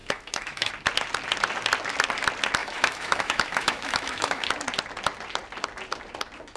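Audience of schoolchildren applauding. The clapping builds within the first second, stays strong, then fades away near the end.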